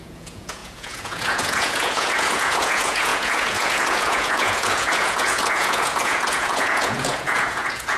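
Audience applauding: the last piano notes die away under a few scattered claps, which swell into steady clapping about half a second in and stop suddenly near the end.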